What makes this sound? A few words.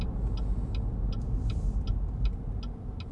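turn signal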